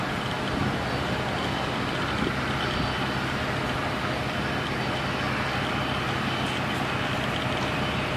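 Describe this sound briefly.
Jet airliner's engines passing, a steady rushing noise with a thin whine that glides slightly down in pitch.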